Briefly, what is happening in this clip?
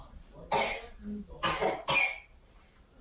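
A young child coughing.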